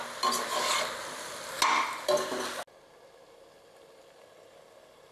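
A perforated steel spatula stirs and scrapes mushrooms frying in masala in an aluminium pressure cooker, with a sizzling hiss and several sharp clinks against the pot: the mushrooms are being sautéed until their water cooks off. About two and a half seconds in it stops abruptly, leaving only a faint steady background.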